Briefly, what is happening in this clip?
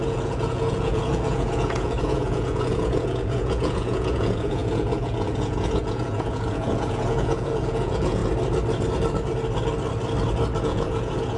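Mercury 150 hp two-stroke V6 outboard running just after a cold start, at a steady fast idle.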